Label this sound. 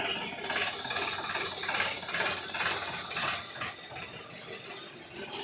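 tractor engine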